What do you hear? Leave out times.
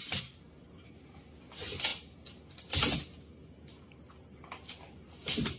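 Great Dane barking: three short deep barks.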